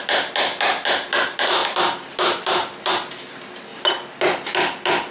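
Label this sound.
hammer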